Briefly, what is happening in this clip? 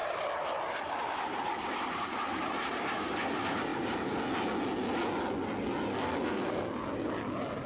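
F-15C Eagle's twin Pratt & Whitney F100 turbofan jet engines at takeoff power.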